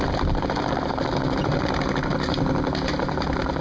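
Skateboard wheels rolling over a tiled plaza: a steady rough rumble with rapid clicks as the wheels cross the tile joints.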